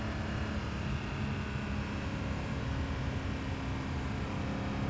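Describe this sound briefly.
The straight-piped, catless S65 4.0-litre V8 of a BMW E92 M3, heard through exhaust and intake-plenum microphones, running at a steady cruise.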